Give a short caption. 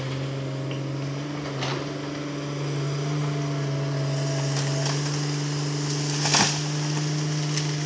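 Hitachi Zaxis hydraulic excavator's diesel engine running steadily under working load.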